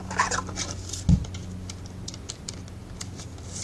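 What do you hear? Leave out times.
Small scratches and rustles of a trading card being worked into a plastic sleeve and slid into a rigid plastic top loader.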